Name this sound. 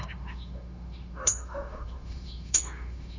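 bird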